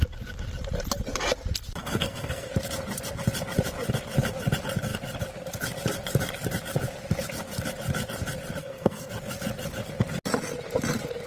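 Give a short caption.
Chilli and other ingredients being crushed on a flat grinding stone: rapid, irregular strokes of stone scraping and crunching over stone.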